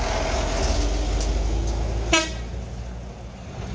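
Light trucks' engines rumbling as they pass close by, with one short, sharp horn toot a little over two seconds in. After the toot the rumble drops and fades away.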